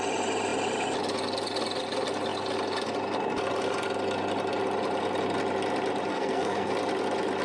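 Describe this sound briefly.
Benchtop drill press running steadily, its motor humming as the bit bores a hole through a bent euro coin.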